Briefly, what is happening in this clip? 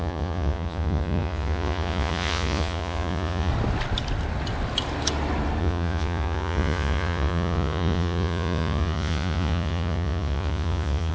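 Wind buffeting the microphone over sea water sloshing around a kayak.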